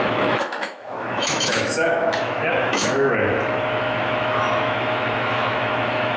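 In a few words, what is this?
fan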